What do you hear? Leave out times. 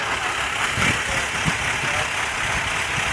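Steady roadside background of vehicle engine noise.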